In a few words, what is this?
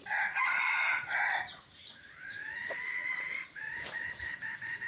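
rooster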